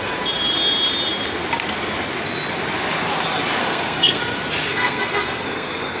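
Hot oil sizzling steadily as battered fritters deep-fry in a large wok, a metal spatula clinking against the pan a couple of times, over street traffic with a short horn toot near the start.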